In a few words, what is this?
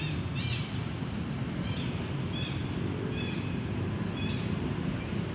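outdoor ambience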